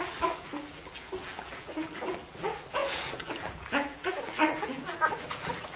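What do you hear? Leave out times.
A litter of week-old Australian Kelpie puppies squeaking and whimpering while they nurse. Many short, high calls overlap one another throughout.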